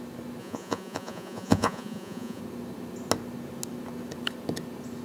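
Scattered light clicks and taps of fingers and a small oak dowel handling a white oak salt-cellar piece while picking at and peeling off blue tape, the sharpest tap about one and a half seconds in. A faint steady hum runs underneath.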